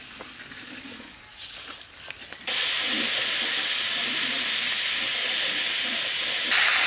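Pieces of red snapper frying in oil on a large griddle, a steady loud sizzle that starts suddenly about two and a half seconds in and gets louder again near the end. Before it, only faint scraping clicks.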